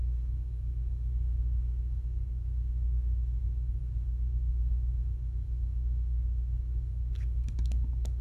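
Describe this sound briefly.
Steady low hum of background room or microphone noise.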